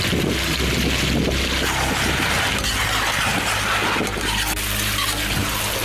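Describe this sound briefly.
Chicken pieces sizzling as they are stir-fried in hot oil in a pan, with occasional scrapes and knocks of metal tongs.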